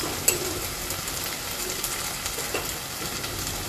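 Onion and tomato masala sizzling gently in a stainless steel pan, a steady fine crackle of frying. There is one sharp click about half a second in.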